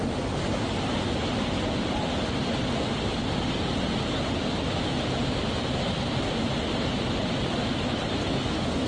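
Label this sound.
noise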